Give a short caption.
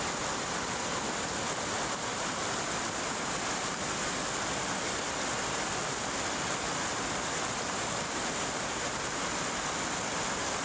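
A fast, shallow river rushing over rocks, a loud, steady sound of running water.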